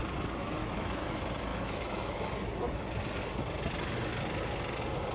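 Steady roar of aircraft engine noise on an airport apron.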